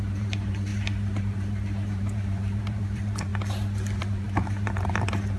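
A steady low hum throughout, with short faint clicks of the Nokia 3220's keypad buttons being pressed, coming more often in the second half.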